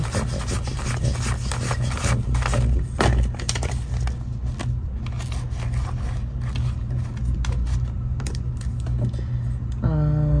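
Paper money rustling and rubbing as a stack of banknotes is flipped through and straightened by hand in a plastic bill organizer. Near the end a steady low hum comes in and drops a step in pitch.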